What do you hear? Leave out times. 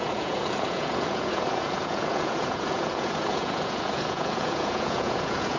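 Boeing Stearman biplane radial engine and propeller idling, a steady drone that slowly grows louder.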